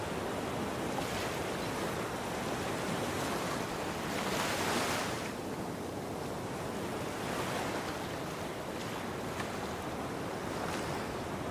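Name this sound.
ocean waves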